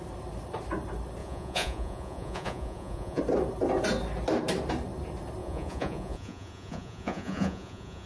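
Kitchen clatter: separate knocks and bumps of things being handled, with a loud cluster of knocks about three and a half to four and a half seconds in and a couple more near the end.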